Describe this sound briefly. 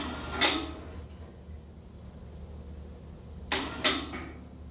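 Electric chain hoist jogged in short bursts.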